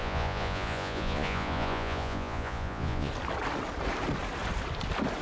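Fast, flooded river rapids rushing and splashing around a canoe, with the bow paddle's strokes splashing now and then and wind buffeting the microphone.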